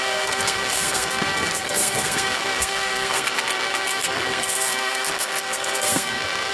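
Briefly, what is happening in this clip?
Small gas engine of lawn equipment running with a steady whine.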